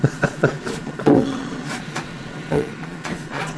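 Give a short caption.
A quick run of sharp knocks and clunks.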